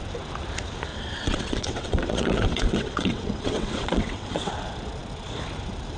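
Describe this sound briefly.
A cluster of knocks and clatter, hard objects bumping on a kayak's plastic deck as gear is handled, over a steady low rumble of wind and water.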